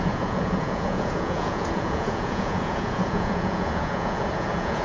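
Tram running along its rails, a loud, steady rolling noise of wheels and running gear heard from inside the car.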